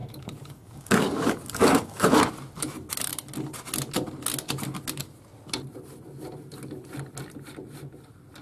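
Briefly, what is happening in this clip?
Ratchet wrench clicking in rapid runs as the bolts of a VW Beetle swing-axle bearing cap are undone.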